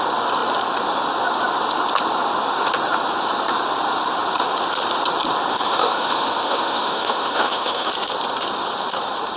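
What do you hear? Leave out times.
Irregular sharp clicks and rattles, some in quick clusters, of white wagtails pecking and shuffling through sunflower seed husks on a plastic feeder tray, over a steady background hiss.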